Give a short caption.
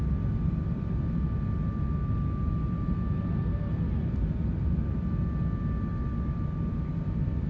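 Steady cabin noise inside an Airbus A380 descending on approach: a low rumble of the engines and airflow, with two steady high whining tones from the engines.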